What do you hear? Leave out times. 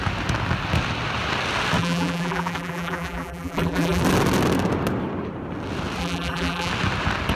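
Mascletà barrage of masclet firecrackers detonating in dense, continuous rapid fire that swells in waves.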